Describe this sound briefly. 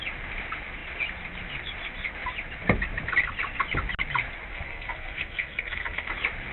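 Chickens making many short, soft clucks and chirps.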